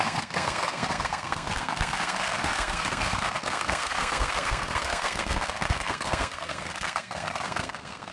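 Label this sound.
firecrackers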